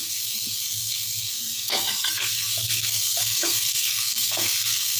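Chopped capsicum, chillies and spring onion sizzling in hot oil in a granite-coated pan on high flame, stirred with a spatula. From about two seconds in, the spatula's scraping strokes come several times a second and the sizzle grows a little louder.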